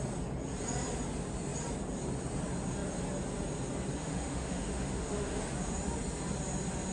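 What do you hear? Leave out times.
Steady mechanical hum and hiss with a thin high whine over it.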